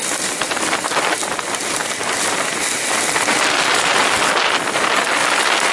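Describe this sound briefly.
Bicycle tyres rolling over a loose gravel road, a dense steady crackle of many small ticks.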